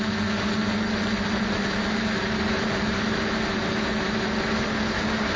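DJI F450 quadcopter's electric motors and propellers buzzing at a steady pitch in flight, picked up close by the camera mounted on the craft.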